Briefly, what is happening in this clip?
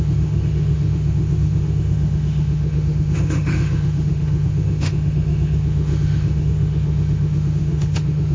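Infiniti V6 engine idling steadily, heard from inside the car.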